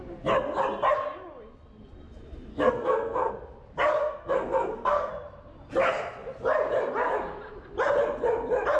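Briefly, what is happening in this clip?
A dog barking over and over, in runs of short, sharp barks.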